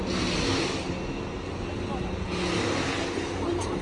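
A steady low mechanical hum under faint talk, with two swells of rushing noise, one near the start and one in the second half.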